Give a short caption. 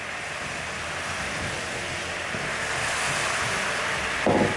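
Sugar syrup bubbling and sizzling in a frying pan over a gas burner as it starts to caramelise, a steady hiss that slowly grows louder. Short knocks of the pan against the burner grate as it is swirled.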